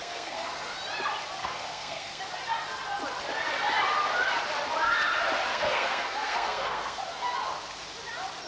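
Children's indistinct voices and shouts in an indoor swimming pool, over water sloshing and splashing as they swim.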